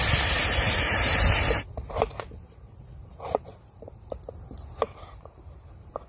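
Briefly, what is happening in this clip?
Wood fire crackling in a steel fire pit.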